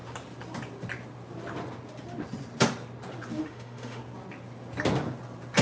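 A few sharp knocks and clicks from handling things at the kitchen counter, one about two and a half seconds in and two close together near the end, over a low steady hum.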